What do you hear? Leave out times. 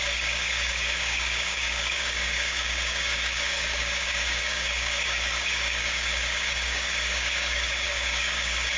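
Minifridge compressor running on a reduced supply voltage from a variable transformer, a faint steady low hum under an even hiss.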